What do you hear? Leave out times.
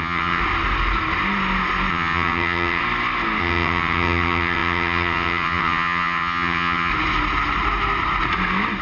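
Dirt-track race car engine heard from inside the cockpit at racing speed, loud and unbroken.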